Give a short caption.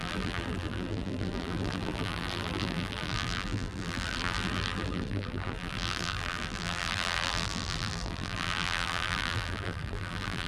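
Wind buffeting the microphone, with a steady low rumble, under the hiss of skis sliding and scraping over spring snow.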